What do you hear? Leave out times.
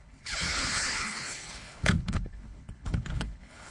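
Knocks and rubbing on a homemade plywood camper door and its latch.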